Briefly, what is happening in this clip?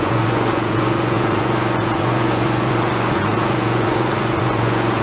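Honda GX engine on a pressure washer running steadily at constant speed.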